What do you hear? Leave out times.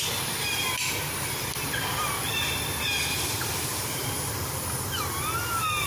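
Infant macaque giving short, high-pitched calls, each wavering in pitch.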